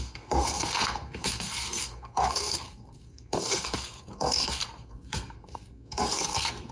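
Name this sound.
utensil and bowl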